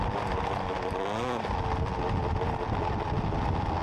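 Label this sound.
dirt bike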